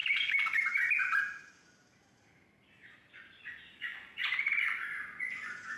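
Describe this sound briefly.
Yellow-vented bulbul singing.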